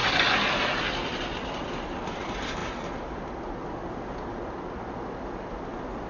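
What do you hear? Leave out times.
Hornby OO gauge HAA hopper wagon with metal wheels rolling freely along model railway track after a hand push.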